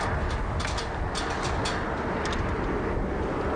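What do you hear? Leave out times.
Scattered sharp metal clicks and ticks as a fall-arrest attachment is handled and fitted onto a steel lifeline cable, over a steady background rush and low rumble.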